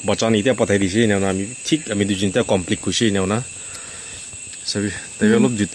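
A steady, high-pitched insect chorus, a thin continuous drone that holds unchanged under people talking.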